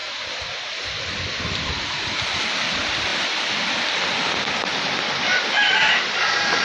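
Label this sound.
rooster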